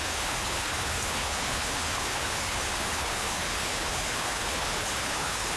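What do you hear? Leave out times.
Steady rain falling on a lawn, an even hiss with a few sharper taps of single drops.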